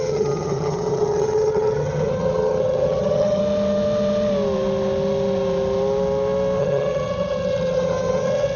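FPV quadcopter's brushless motors and propellers whining, recorded by the camera on board. Several tones run close together; the pitch drops at the start as the throttle eases off, then holds fairly steady with small shifts.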